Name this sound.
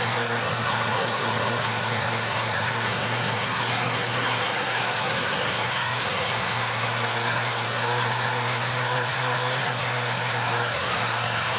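motorcycle engine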